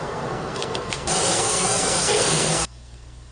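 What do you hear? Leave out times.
A few sharp clicks.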